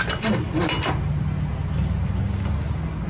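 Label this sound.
wrench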